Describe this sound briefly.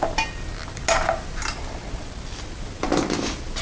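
Wire cutters snipping off the excess tails of nylon zip ties: faint clicks and handling.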